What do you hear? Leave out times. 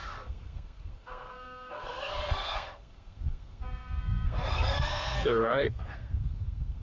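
Electric motors of a 1/14-scale radio-controlled dump truck whining in a series of short bursts that rise and fall in pitch as the truck works its dump bed and drives.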